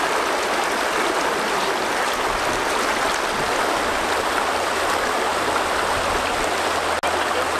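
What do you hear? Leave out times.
Shallow stream rushing steadily over rocks and stones in small rapids.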